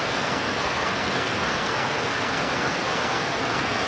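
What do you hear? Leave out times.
Heavy rain falling steadily, a dense even hiss with no break.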